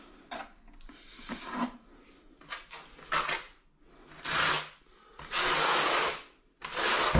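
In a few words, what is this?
trowel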